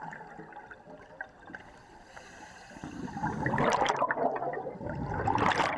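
Underwater bubbling and water movement heard through a waterproof camera housing. It is fainter at first and grows into loud, churning bubbling about two and a half seconds in, as a mass of air bubbles rushes past the lens.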